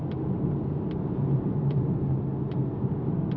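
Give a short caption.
Steady tyre and road noise inside the cabin of a Polestar 2 Long Range Dual Motor electric car on the move, with no engine sound.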